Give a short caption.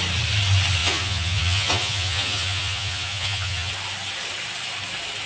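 Onions, garlic and tomatoes sizzling in oil in a kadai, with a spatula scraping and knocking against the pan as they are stirred.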